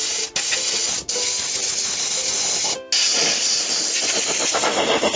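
Hiss of a pressurised spray jet in long bursts: it starts a moment in, breaks off twice for an instant, pauses briefly about two and a half seconds in, then runs on and cuts off near the end.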